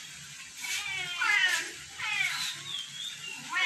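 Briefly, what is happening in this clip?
Domestic cats meowing: about four loud meows in quick succession, each bending down in pitch.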